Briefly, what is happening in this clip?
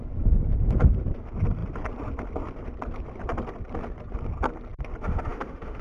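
Wind buffeting an action camera's microphone while riding a mountain bike on a dirt trail, with rattling and knocks from the bike jolting over rough, stony ground.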